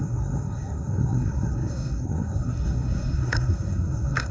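Steady high-pitched chirring of night insects, with a low background rumble. One sharp click sounds about three and a half seconds in, and two quick clicks come near the end.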